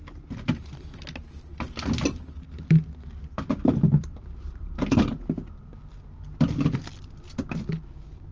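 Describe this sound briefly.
Cosmetic products being handled and rearranged: a plastic bag crinkling, with irregular light knocks and taps as bottles, tubes and small boxes are picked up and set down.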